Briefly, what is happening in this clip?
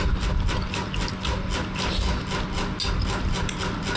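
Eating sounds at close range: chewing and spoons scraping and clicking on plates of rice, many small crackles over a steady low hum.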